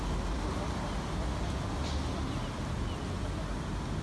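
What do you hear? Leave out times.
Low, steady rumble of wind buffeting the microphone, with faint voices in the distance.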